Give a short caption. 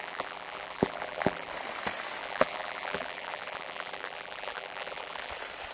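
Steady rain falling.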